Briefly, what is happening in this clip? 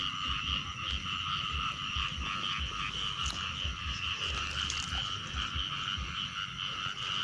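A dense chorus of many frogs calling together, a steady unbroken din with no single caller standing out.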